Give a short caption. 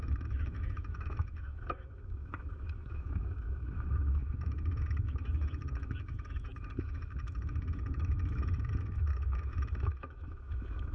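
Wind buffeting the microphone of an action camera on a moving bicycle: a loud, steady low rumble. A few sharp knocks come through.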